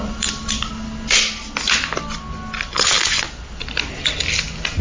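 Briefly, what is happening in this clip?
Handling of an Apple Pencil and its cardboard box and inner tray, giving irregular light taps, clicks and short rustles of cardboard and paper.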